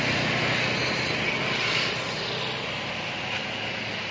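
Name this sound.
boat motor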